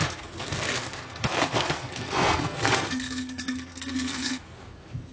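Paper wrapping around a bouquet of flowers crinkling and rustling as it is handled and pulled away from the stems, dying down in the last second or so.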